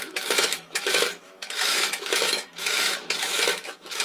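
Sewing machine stitching in short runs, about two a second, stopping and starting between them, as it bastes a neckline pattern onto fabric.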